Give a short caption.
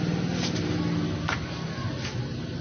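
An engine idling steadily.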